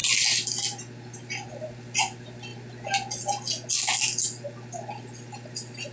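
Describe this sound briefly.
Crisp deep-fried pork intestine being bitten and chewed close to the microphone.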